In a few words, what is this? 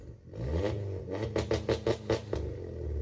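car engine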